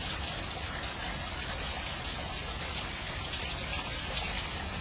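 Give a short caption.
Steady rain falling: an even hiss, with scattered drops ticking close by.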